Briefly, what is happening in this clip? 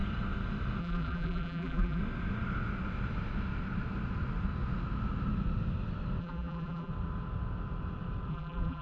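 Small motorboat under way at speed: its engine runs steadily.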